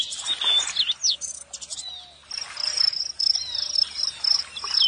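Birds chirping repeatedly, with an insect's high pulsing trill joining about halfway through, over soft splashes of hands swishing toys in muddy water.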